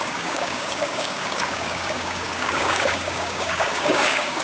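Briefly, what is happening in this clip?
Shallow rocky stream running steadily.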